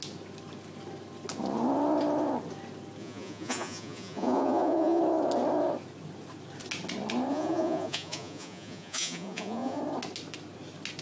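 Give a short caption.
Nine-week-old kitten growling to guard a chunk of chicken.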